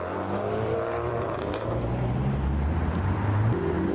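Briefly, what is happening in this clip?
Honda Civic Type R FK8s' turbocharged four-cylinder engines accelerating away one after another, each rising in pitch in turn.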